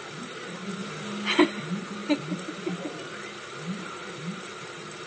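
Mouth sounds of someone biting and sucking on a raw lime slice: one sharp smack about one and a half seconds in, then a few softer ones.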